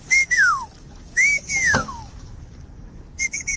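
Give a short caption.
Repeated loud whistles, each a short held note that slides steeply down.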